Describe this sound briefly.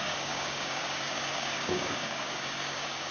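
Artificial sheet waterfall pouring from a wall into a swimming pool: a steady splashing hiss of falling water, with a faint low hum underneath.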